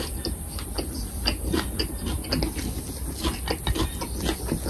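A person chewing a mouthful of sticky rice and chili paste: a run of small, irregular wet clicks and smacks of the mouth.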